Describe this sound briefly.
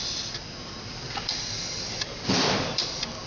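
Rotary telephone dial being turned by hand and let go.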